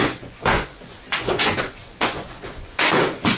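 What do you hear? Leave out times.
Eskrima sticks clacking against each other and striking helmets and padded jackets in irregular flurries of sharp hits, with short pauses between the exchanges.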